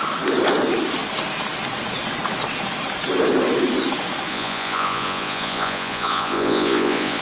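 Forest birdsong: a low call repeated three times, about three seconds apart, with many high, thin, quickly falling chirps from small birds between them.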